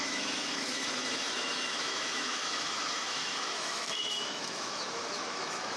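Steady outdoor background din, with a brief high-pitched tone about three and a half seconds in.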